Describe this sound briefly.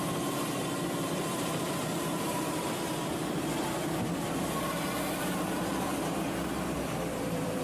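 Tracked skid steer loader running steadily as it drives and lifts its bucket arms: an engine drone with a thin steady whine above it.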